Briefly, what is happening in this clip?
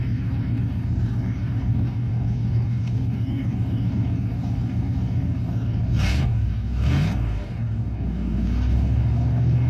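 1989 Chevrolet Silverado's 5.7-litre V8 idling steadily.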